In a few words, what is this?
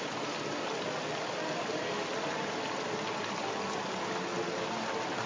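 rain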